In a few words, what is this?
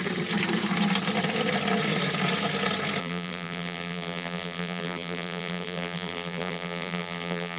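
draining coolant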